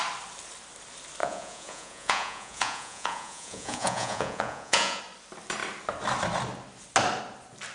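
Slotted metal spatula scraping and knocking against a frying pan in irregular strokes, about one or two a second, as potatoes in tomato sauce are stirred, over a light sizzle.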